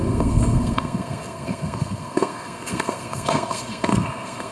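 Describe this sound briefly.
Tennis racket striking the ball on serves, each hit a sharp pop.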